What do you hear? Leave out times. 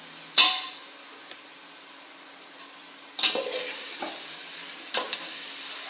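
Oil sizzling in a steel pot as boiled ambadi (gongura) leaves fry with ginger-garlic paste, while a metal spoon scrapes and clicks against the pot and strainer.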